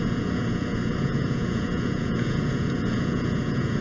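Steady background hiss with a low hum under it, the recording's room and microphone noise, unchanging and with no other sound.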